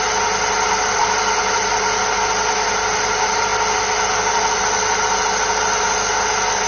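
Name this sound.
lathe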